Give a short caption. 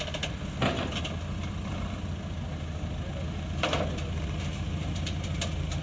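Volkswagen Amarok pickup's TDI diesel engine running steadily at low revs as it crawls over an off-road obstacle and down metal ramps, with occasional sharp clanks.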